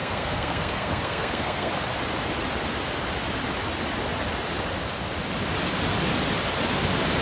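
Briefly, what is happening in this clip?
Iguazu Falls.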